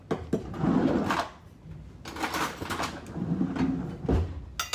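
Kitchen drawer being opened and rummaged in for cutlery: knocks and rustling, a sharp knock about four seconds in, then a bright metallic clink of cutlery near the end.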